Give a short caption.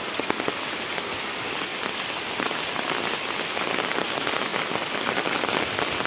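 Heavy rain falling steadily, with a dense patter of drops striking an umbrella.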